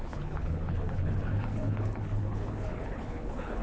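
Busy pedestrian street: footsteps of passersby on the pavement and indistinct chatter, over a low steady hum that fades out shortly before the middle.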